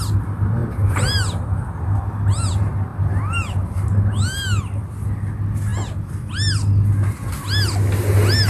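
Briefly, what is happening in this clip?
Newborn kittens mewing.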